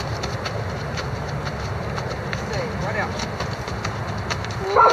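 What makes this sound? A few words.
dog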